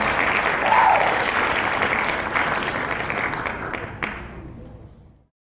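Audience applause: many hands clapping in a dense patter that fades away over the last two seconds.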